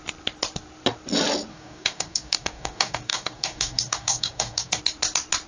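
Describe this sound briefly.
Tiny plastic micro-bricks from a Petit Block kit clicking and clattering as they are handled and pressed together by hand: quick, irregular runs of clicks with short pauses.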